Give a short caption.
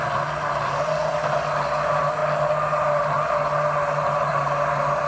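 An engine running steadily with a droning hum.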